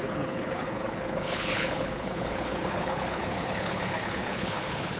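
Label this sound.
ambient noise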